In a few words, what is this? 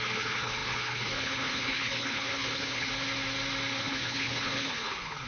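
blender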